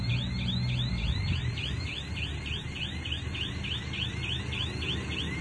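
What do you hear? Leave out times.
Heavy machine engine running steadily under a rapid, regular high-pitched chirping.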